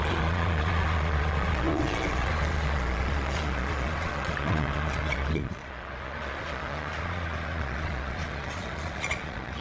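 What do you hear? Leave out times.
Small birds chirping a few times over a low steady hum.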